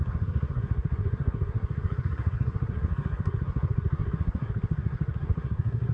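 Modenas Dominar D400's single-cylinder engine running at low revs, an even, rapid beat of firing pulses with no change in speed, as the bike creeps along a narrow path.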